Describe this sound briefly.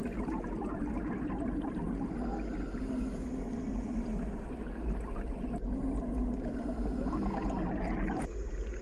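Muffled underwater ambience: a steady deep rumble and gurgle with wavering low tones, as heard through a submerged microphone.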